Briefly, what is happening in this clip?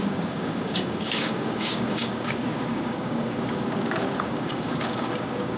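Kitchen handling sounds.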